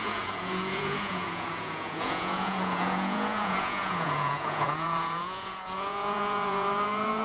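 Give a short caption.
FSO Polonez Caro rally car driven hard, its engine revving with the pitch rising and falling through gear changes and corners.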